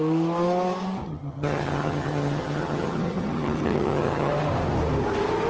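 Supercar engines accelerating hard: a rev climbing in pitch that cuts off abruptly about one and a half seconds in, then a Lamborghini Aventador's V12 revving up sharply from about two and a half seconds in and holding high.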